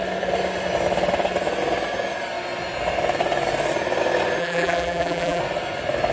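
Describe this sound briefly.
Electric hand mixer running steadily, beating softened cream cheese and marshmallow cream in a bowl.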